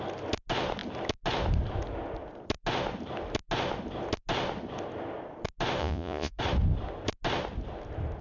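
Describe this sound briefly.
Rifle shots fired one at a time at close range, many reports in a row spliced together with sudden cuts between them.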